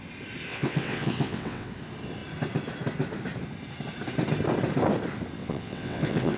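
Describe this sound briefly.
Loaded container flatcars of a long freight train rolling past close by.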